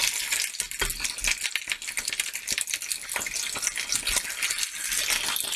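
Raw chicken pieces sizzling and crackling in hot vegetable oil in a frying pan as they go in to brown, with a wooden spoon pushing them off a plate.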